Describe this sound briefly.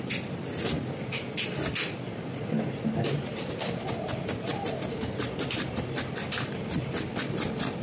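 Large steel kitchen knife slicing and chopping on a wooden chopping board, with sharp knocks of the blade against the board.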